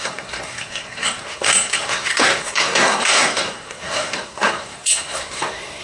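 Sockets and small hand tools clinking and rattling against each other and a metal socket-set tray as a socket and extension are picked out and fitted together: a string of sharp metallic clicks, some with a brief ring.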